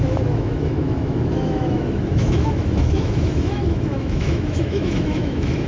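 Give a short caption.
Iveco Crossway LE Euro 6 bus idling at a stop: a steady low engine rumble from the rear of the stationary bus.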